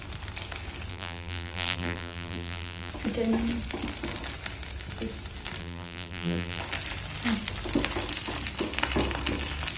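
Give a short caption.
Minced meat and onions frying in margarine in a nonstick pan, sizzling steadily, with a silicone spatula scraping and stirring against the pan in frequent short strokes.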